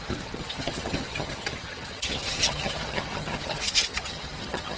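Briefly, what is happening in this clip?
Knife cutting and scraping into a whole trout on a wooden cutting board: several short scraping strokes.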